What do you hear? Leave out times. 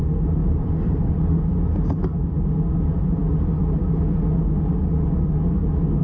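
Steady wind rush and tyre-on-road rumble picked up by a bicycle-mounted action camera riding at about 36 km/h.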